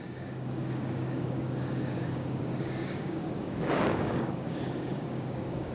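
Steady low mechanical hum of running machinery or electrical equipment, with a brief rushing swell about three and a half seconds in.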